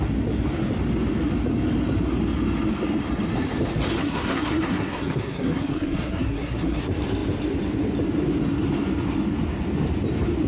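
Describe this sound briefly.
Passenger coaches of a departing express train rolling past, their wheels clattering steadily over the rail joints.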